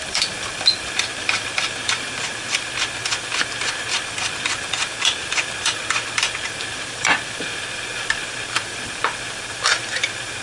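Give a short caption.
A small flathead screwdriver turning the screw of a plastic battery door on a clamp-on current probe's housing, making irregular light clicks and ticks. A few sharper clicks stand out.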